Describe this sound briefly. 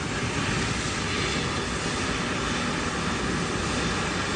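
Jet engines of an Airbus A330-243F freighter, Rolls-Royce Trent 700 turbofans, running steadily at taxi power as the aircraft taxis: an even jet rush with a faint whine over it.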